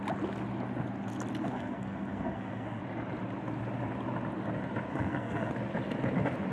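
A jet ski's engine drones steadily across the open water, with water lapping and splashing against the hull of an inflatable kayak.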